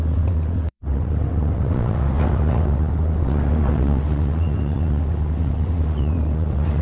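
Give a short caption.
A fishing vessel's engines and deck machinery running with a steady low hum.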